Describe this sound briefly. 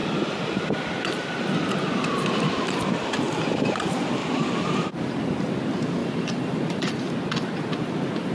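Stunt scooter on concrete: sharp clacks and knocks as the deck and wheels land from tricks such as tailwhips, about eight in all and spread out.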